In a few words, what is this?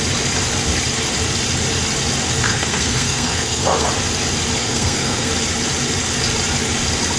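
water tap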